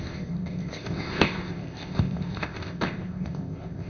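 A few faint clicks and taps of utensils and a foil baking pan as stuffed salmon is plated, over a steady low hum.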